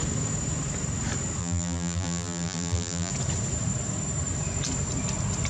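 Outdoor ambience: a steady high-pitched insect drone over a low, even rumble, with a few light clicks scattered through.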